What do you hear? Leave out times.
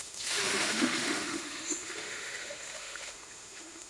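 Water tipped from a plastic bucket into a galvanised metal watering can.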